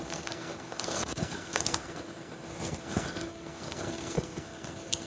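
A 1.5-inch-mesh gill net and its pull rope being handled and paid out into the water: scattered rustling and scraping sounds, irregular and short, the loudest about half a second in and again near one and a half and two and a half seconds in.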